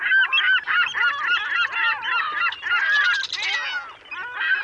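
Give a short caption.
A flock of birds giving honking calls, faint.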